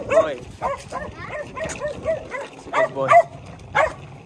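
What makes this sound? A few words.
dog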